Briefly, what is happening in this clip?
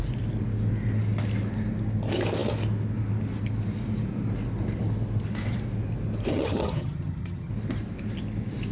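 Hand-eating sounds: fingers mixing wet rice and dal on a steel plate, squishing and scraping against the metal, with several short louder scrapes spread through, over a steady low hum.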